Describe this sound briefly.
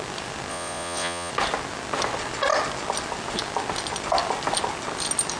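A corgi chewing and pawing at a rubber ball toy.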